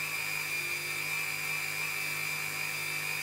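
Flexible-shaft rotary tool running steadily at one speed, a low hum with a high whine over it, while it polishes a hardened-steel rivet setter tip with green compound.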